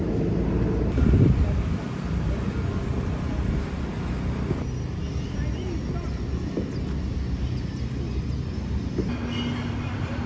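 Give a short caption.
City street ambience: a steady rumble of traffic with snatches of passers-by talking. The background changes abruptly a few times.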